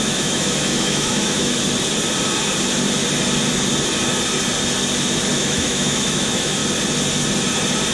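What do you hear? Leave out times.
Bench buffer motor running with a soft wire brush wheel, a steady hum with a hiss, as a Mugen heptagon wheel nut is held against the spinning brush to polish it.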